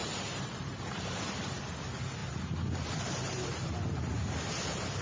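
Wind buffeting the microphone and sea water washing against a small boat, in surges every second or two, over the low steady hum of the boat's engine.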